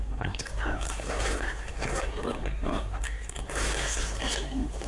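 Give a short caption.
Close-miked eating of sauce-coated fried chicken: crunchy bites into the fried crust and wet chewing, irregular and continuous, over a steady low hum.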